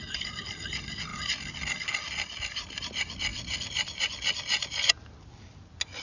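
A flat hand-held stone rubbed in small circular strokes against the convex front edge of a large steel chopping knife, a continuous gritty scraping as the edge is sharpened. The scraping stops about five seconds in, then after a single click starts again just before the end.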